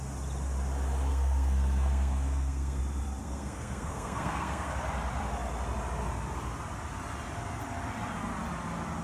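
Motor traffic going by: a deep engine rumble that swells about one and a half seconds in, then the hiss of a vehicle passing, rising and fading in the middle.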